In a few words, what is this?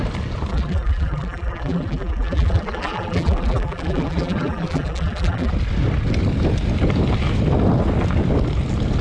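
wind noise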